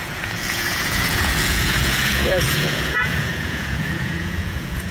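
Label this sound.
wind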